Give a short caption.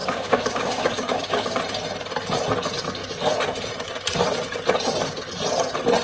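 Small electric motor of a battery-powered felt-covered cat toy whirring steadily, with plastic balls clattering around the tracks of a tower toy as kittens bat at them.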